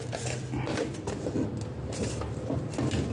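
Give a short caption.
Irregular clicks and knocks of a small plastic mini paper trimmer being handled and worked out by hand.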